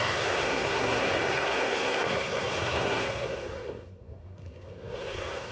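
Corded electric drill boring into plywood for a concealed cup-hinge hole. The motor whines steadily for about three and a half seconds, then winds down. A shorter, quieter burst of drilling comes near the end.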